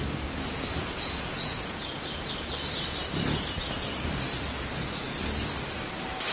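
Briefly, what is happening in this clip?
Hummingbird calls.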